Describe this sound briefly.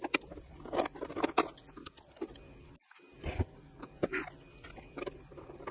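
Handling clatter of a Singer Simple sewing machine's plastic housing being turned over and set down on a workbench: scattered clicks and knocks.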